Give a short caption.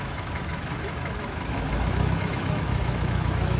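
A vehicle engine running at idle.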